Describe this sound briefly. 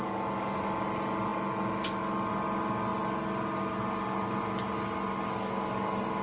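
Rubber mixing mill running.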